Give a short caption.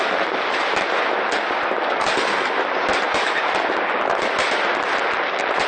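Many fireworks and firecrackers going off across a town at the same time: a dense, unbroken crackle of overlapping bangs and pops.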